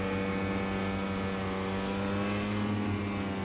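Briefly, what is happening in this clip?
Arctic Cat snowmobile engine running under throttle through deep powder snow, its pitch wavering up and down.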